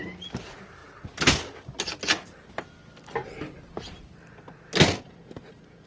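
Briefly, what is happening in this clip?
Scattered knocks, clicks and thumps of someone moving about and handling things.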